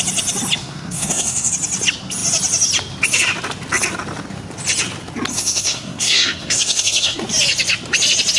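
Young pig-tailed macaque screaming in distress after being attacked by a larger monkey: a rapid series of shrill, rasping screams, each under a second long, with short breaks between them.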